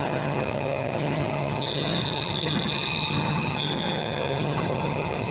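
A basketball bouncing and sneakers squeaking on an indoor court during a game, several short high squeaks among the bounces, echoing in a large gym hall.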